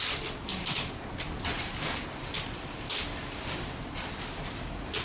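Irregular sharp ticks and taps, some in quick clusters, over a steady hiss.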